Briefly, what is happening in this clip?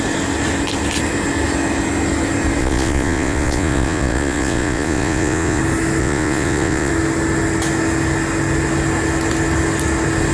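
Steady mechanical hum holding one constant low tone, with a few faint clicks over it.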